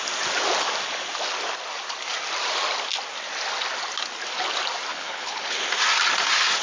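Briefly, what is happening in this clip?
Steady outdoor hiss of wind and lapping lake water, with scattered knocks and clicks from handling metal awning poles and pegging out a guy rope.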